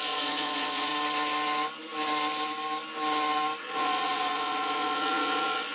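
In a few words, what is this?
jigsaw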